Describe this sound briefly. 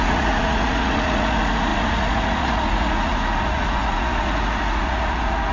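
Massey Ferguson 385 tractor's four-cylinder diesel engine running steadily under load, pulling an 11-tine cultivator through the soil.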